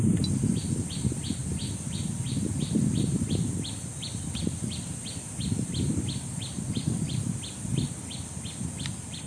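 A bird repeating a short high chirp over and over, about four times a second, starting about half a second in. Under it are a steady high hiss and a low rumbling noise.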